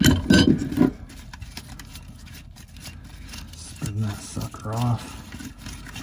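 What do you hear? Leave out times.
Irregular metallic clinks, knocks and clatter of a gas valve, black iron gas pipe and a pipe wrench being handled and set down on a plywood floor.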